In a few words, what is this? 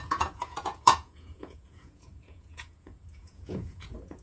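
cutlery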